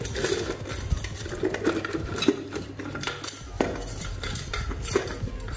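Small RC model parts being picked up and set down on a hard surface: an irregular string of clicks, taps and light clatter.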